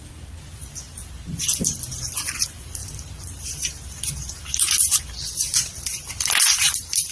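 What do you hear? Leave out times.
Hands squeezing and pressing slime, making irregular crackling and popping in clusters with short pauses between.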